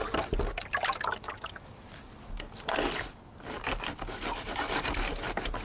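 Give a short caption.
Water splashing, sloshing and dripping in a vat as paper pulp is poured in from a gourd bowl and a bamboo papermaking screen is dipped and lifted through it to form a sheet of traditional Korean paper, heard in short separate stretches.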